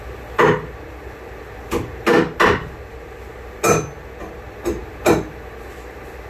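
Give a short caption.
Irregular sharp knocks and taps from hand work on a fibreglass boat hull: about a dozen, unevenly spaced, some in quick pairs.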